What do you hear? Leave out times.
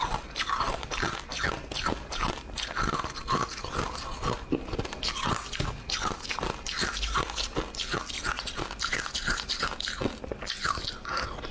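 Hard ice being bitten and crunched between the teeth, close to a clip-on microphone: a continuous run of sharp cracks and crunching.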